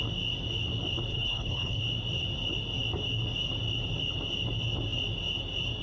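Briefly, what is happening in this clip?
Crickets chirping in a steady, unbroken high-pitched chorus, with a faint low rumble underneath.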